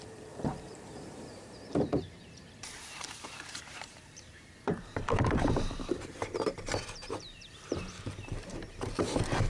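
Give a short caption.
Plastic Old Town Topwater kayak being handled.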